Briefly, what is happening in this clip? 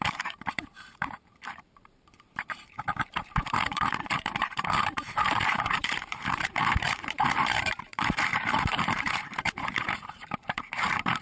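Constant rubbing, scraping and knocking of a GoPro Hero2 in its waterproof housing strapped to a Doberman as the dog moves about and pushes through brush.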